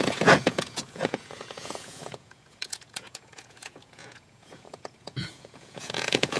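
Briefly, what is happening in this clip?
DeWalt 20V cordless driver running in short bursts, driving screws through an accelerator pedal bracket into a car's firewall, with knocks, clicks and scraping as the bracket and tool are handled.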